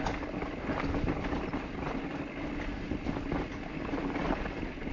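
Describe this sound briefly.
Mountain bike descending a rough dirt trail: a continuous rushing rumble of tyres on dirt, with frequent rattles and knocks from the bike over bumps.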